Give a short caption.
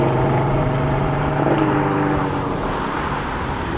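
Cars accelerating away one after another, each engine rising in pitch as it revs up through the gears, over steady road and tyre noise.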